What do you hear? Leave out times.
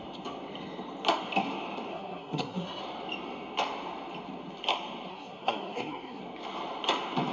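Badminton rally.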